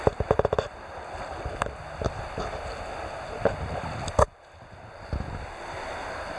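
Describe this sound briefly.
Wind buffeting the microphone over choppy sea water, a rough gusty rumble.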